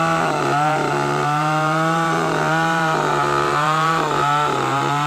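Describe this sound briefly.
Two-stroke chainsaw running hard while cutting into the base of a dead tree trunk.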